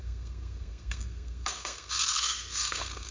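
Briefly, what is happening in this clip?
Glitter slime being squeezed, stretched and pulled by hand, with sticky crackling, popping and wet clicks.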